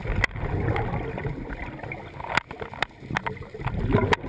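Scuba diver exhaling through a regulator underwater, air bubbles bubbling and rushing out, with several sharp clicks. One long rush of bubbles in the first two seconds and another building near the end.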